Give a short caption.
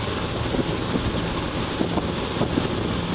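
Wind buffeting the microphone on a moving pontoon boat, over the steady drone of the boat's motor and the rush of water past the hull.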